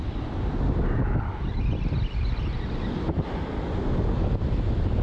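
Wind buffeting the camera microphone over the steady wash of breaking surf.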